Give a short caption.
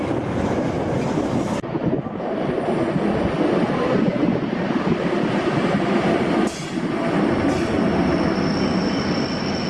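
Class 90 electric locomotives hauling container freight trains pass close by in several short takes.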